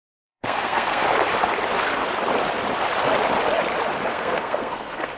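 Water rushing and splashing with rough, steady noise, typical of a mountain bike rolling through a shallow stream crossing on a stony riverbed. It cuts in abruptly about half a second in and eases slightly near the end.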